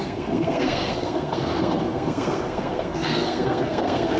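Sea washing around rock ledges, a steady wash that swells twice, about a second in and a little after three seconds in.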